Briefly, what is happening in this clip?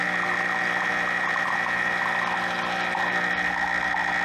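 Tchibo bean-to-cup coffee machine running as it brews into a mug: a steady mechanical hum with a high whine.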